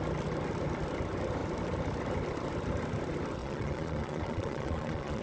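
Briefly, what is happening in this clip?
Motorcycle engine running steadily on the move.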